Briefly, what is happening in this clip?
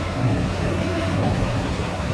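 Open-air truck's engine running as it climbs a steep, winding mountain road, with steady rumble from the road and wind.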